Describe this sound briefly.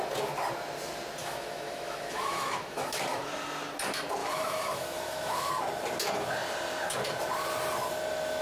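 Porta Multicenter 310 machining center running its automated cycle: short whines that rise and fall again and again as the spindles and axes move, over a steady tone, with frequent sharp clicks and clunks.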